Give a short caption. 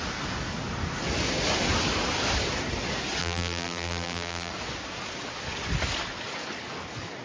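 Rushing, churning muddy water.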